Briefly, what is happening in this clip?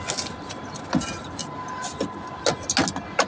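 Sharp metal clicks and clinks of a pipe wrench on the brass fitting of a small electric water pump's inlet pipe, coming irregularly, sometimes in quick runs, as the joint is tightened.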